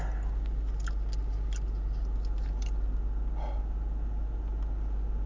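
Scattered soft clicks and small handling noises of eating, as a breaded fried piece is dipped into a plastic cup of ranch, over a steady low hum inside a car. A short hum of voice comes at the very start.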